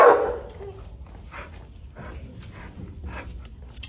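A dog barks once, loudly, right at the start, then only faint scattered clicks.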